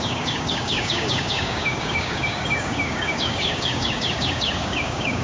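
A songbird singing two runs of rapid, downslurred whistles, each run trailing into a string of shorter, lower notes, over a steady background hiss.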